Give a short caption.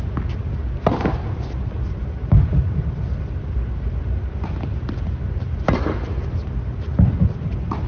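Tennis balls struck by rackets and bouncing on an indoor hard court.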